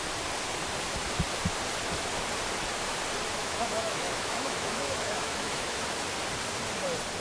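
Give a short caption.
Steady, even rushing noise of the outdoors along a forest trail.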